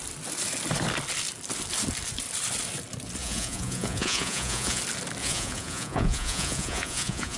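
Plastic bags, pet-food pouches and cans rustling and knocking as they are handled and carried out of a car, with a sharp knock about three and a half seconds in and a heavier thump about five and a half seconds in.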